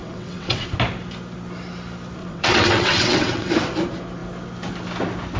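An oven door on an electric range is swung shut with a single loud bang about two and a half seconds in, its clatter dying away over about a second. A couple of light knocks come before it, and a steady low hum runs underneath.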